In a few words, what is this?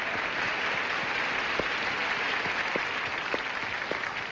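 audience applause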